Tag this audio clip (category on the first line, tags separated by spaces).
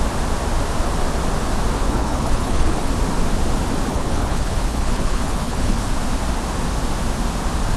Soundscapes > Nature
alice-holt-forest nature weather-data data-to-sound soundscape modified-soundscape raspberry-pi natural-soundscape artistic-intervention field-recording phenological-recording sound-installation Dendrophone